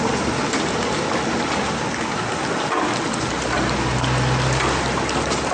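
Cats eating wet food from plastic tubs: small wet chewing and lapping clicks, with one sharper click about halfway through.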